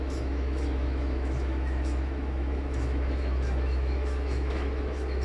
Saundatti, Near Khadi Kendra, Enfer mecanique
Karnataka, India, 23 October